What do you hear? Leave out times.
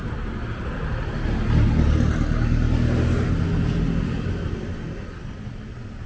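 A motor vehicle passing close by on the street.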